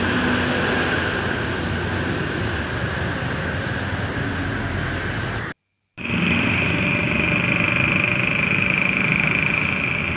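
Road traffic passing: the engines of cars, buses and motorcycles make a continuous drone with a steady high whine over it. The sound cuts out completely for a moment about five and a half seconds in, then resumes.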